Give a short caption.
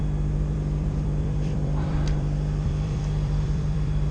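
An engine running steadily, a low hum at a constant pitch.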